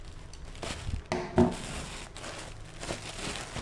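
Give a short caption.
Brown kraft paper wrapping being unfolded and crumpled by hand, a continuous crinkling rustle.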